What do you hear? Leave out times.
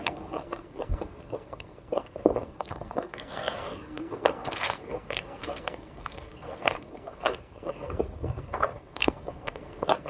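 Close-up eating of momos (dumplings): biting and chewing with irregular sharp mouth clicks and smacks throughout.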